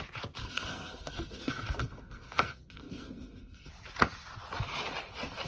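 Card stock being handled and folded, with faint paper rustling and a few light taps.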